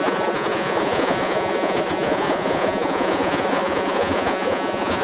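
Mountain stream rushing steadily through its channel, an even wash of water noise.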